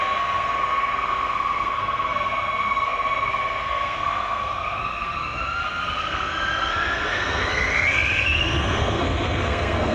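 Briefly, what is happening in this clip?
B-52H bomber's eight TF33 turbofan engines whining.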